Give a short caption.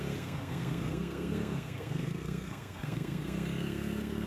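Motorcycle engine riding through shallow floodwater, its pitch rising and falling several times as the rider works the throttle.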